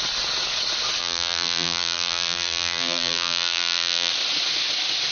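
Chicken pieces frying in hot oil in a wok: a steady, loud sizzle.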